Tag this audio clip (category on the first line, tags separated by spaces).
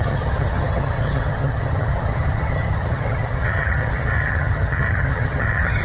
Soundscapes > Nature
meadow field-recording nature natural-soundscape soundscape alice-holt-forest raspberry-pi phenological-recording